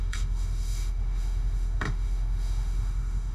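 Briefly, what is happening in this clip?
Steady low hum in a Range Rover SV Autobiography's cabin.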